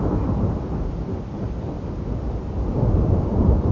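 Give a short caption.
Rolling thunder from a thunderstorm.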